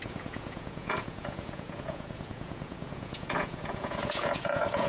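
Light clicks and clinks of fishing tackle being handled in a boat, scattered at first and busier over the last two seconds, with a brief faint metallic ring near the end.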